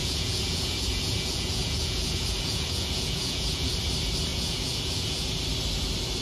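Cicadas in a dense chorus, a steady high-pitched buzz with no breaks, over a low rumble.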